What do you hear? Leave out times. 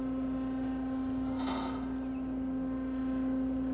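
Steady engine hum at one unchanging pitch.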